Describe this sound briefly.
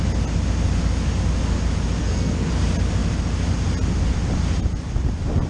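Wind noise on the microphone and water rushing in the wake of a motor yacht running at speed, with a steady low engine hum underneath.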